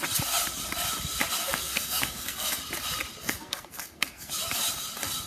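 Outdoor ambience on an asphalt court: scattered footsteps and scuffs, heard as irregular short taps over a steady hiss.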